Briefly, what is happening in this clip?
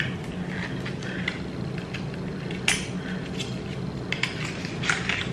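A small cardboard lipstick box and lipstick tube being handled and opened: scattered light clicks and rustles of the packaging, over a steady low hum.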